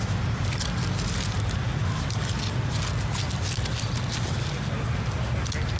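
Dry leaves and scuffling feet crackling in short scattered bursts as young long-tailed macaques wrestle, over a steady low rumble.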